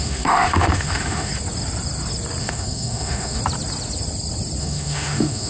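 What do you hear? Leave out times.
Steady high chirring of field insects in the grass.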